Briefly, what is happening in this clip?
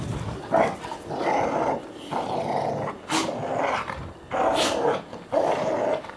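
Two golden retrievers play-fighting: play growls mixed with the scuffle of their wrestling.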